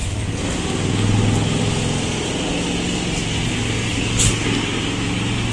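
A motor vehicle's engine running nearby, a steady low hum that swells about half a second in. A single sharp tick about four seconds in.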